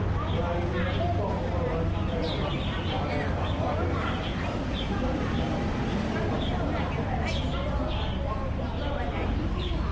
Aly., Ln., Wuhua St., Sanchong Dist. - Traditional old community
Traditional old community, Many older people in the chat, Birds singing, Traffic Sound
Rode NT4+Zoom H4n